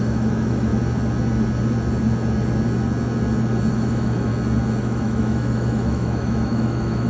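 Wahl Bravura 5-in-1 clipper, on its 40 blade setting, running with a steady hum as it trims hair along the edge of a dog's ear.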